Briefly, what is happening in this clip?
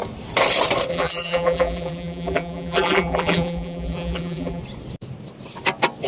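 A ratchet wrench clicking and clinking against metal as a brake caliper bolt on a BMW X5 E53 is tightened.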